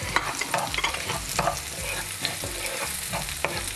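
Whole and chopped garlic sizzling in hot oil in a pan, stirred with a wooden spatula. The spatula scrapes the pan in repeated, irregular strokes over a steady sizzle.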